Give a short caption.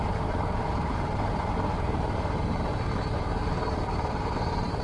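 Royal Enfield Classic 500's single-cylinder engine running through a Hitchcock's aftermarket exhaust, the motorcycle cruising at a steady speed with an even, unbroken exhaust note.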